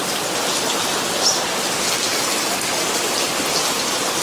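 Steady rain falling on a tiled roof and streaming off the eaves: an even hiss with a few scattered drips.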